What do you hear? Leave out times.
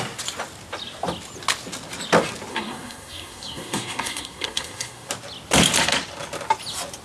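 Irregular knocks and clunks as a Toyota Tacoma pickup's tailgate is opened and a spare tyre and gear are shifted about in the truck bed.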